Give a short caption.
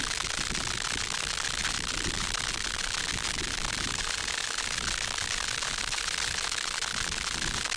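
Wind buffeting an outdoor camera's microphone: a gusty low rumble that swells and drops unevenly over a steady hiss.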